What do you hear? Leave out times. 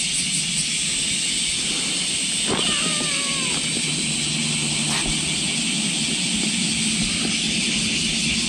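Kittens mewing.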